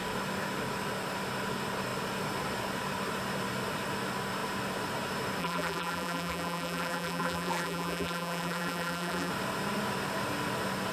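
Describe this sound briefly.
Tteokbokki sauce boiling in a wide pan under a steady fan-like hum and hiss.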